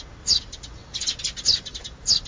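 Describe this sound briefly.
Eurasian tree sparrows calling.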